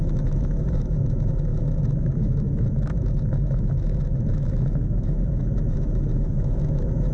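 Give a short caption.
Steady wind rumble buffeting the microphone, with tyre noise on asphalt, from a bicycle coasting fast downhill on a paved mountain road.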